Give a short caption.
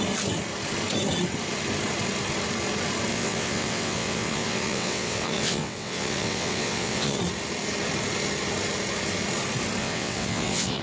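Hydraulic paper plate making machine running with a steady motor and pump hum.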